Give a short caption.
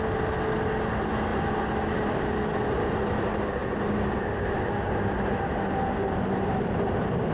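JR E233 series 5000 commuter train running through a tunnel, heard from inside the car.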